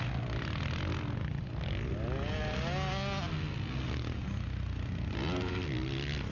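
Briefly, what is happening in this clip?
Several off-road engines, quad bikes and motocross bikes, revving on a dirt track: overlapping engine notes climb and drop in pitch as the riders throttle on and off around the circuit.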